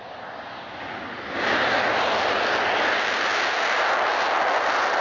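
Mitsubishi F-2B fighter's jet engine at high power as the jet rolls fast down the runway. The sound swells for about two seconds, then jumps suddenly to a loud, steady jet noise that holds.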